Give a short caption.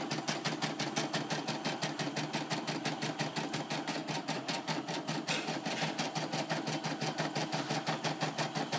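CNY portable computerized embroidery machine stitching, its needle working in a rapid, even rhythm. It runs smoothly, the thread not breaking.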